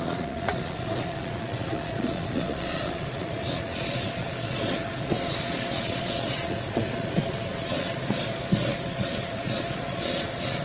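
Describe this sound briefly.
Vacuum cleaner running with a steady whine while its hose nozzle scrapes and rubs irregularly over the car's rear floor mats, with a few light knocks.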